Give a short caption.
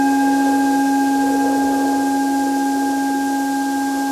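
Meditation singing bowl ringing on after a strike, one steady low-mid tone with fainter higher overtones, slowly fading. A soft wind sound runs underneath.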